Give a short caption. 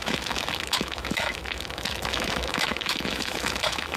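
A long-handled hand tool striking rock, with loose stones crunching and rattling: women picking through a mine's rock heap for tin ore.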